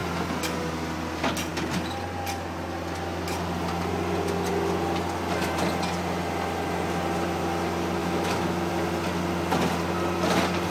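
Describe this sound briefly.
Case 85XT skid steer loader's diesel engine running steadily at a constant speed.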